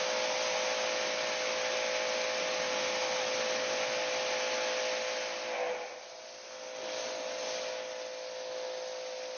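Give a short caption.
Pressure washer running, its water jet hissing steadily against a car's wet paint and glass, with a steady hum from the machine under the spray. The hiss swells briefly several times as the jet sweeps across the panels.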